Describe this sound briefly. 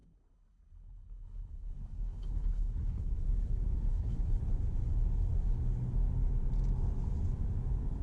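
Car driving on a rural road, heard from inside the cabin: a steady low rumble of engine and tyres.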